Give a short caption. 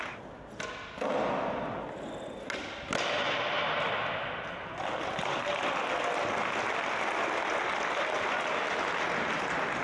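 Skateboards on smooth concrete: tails popping and boards landing with sharp clacks and thuds, over and over through a run of flip tricks, with wheels rolling between the impacts.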